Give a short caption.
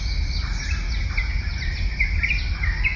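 Birds chirping busily and continuously over a steady low rumble of field ambience.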